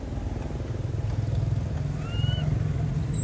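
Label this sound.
vehicle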